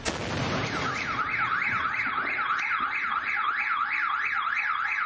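A firework bang just after the start, then a car alarm sounding in fast rising-and-falling sweeps, about three a second.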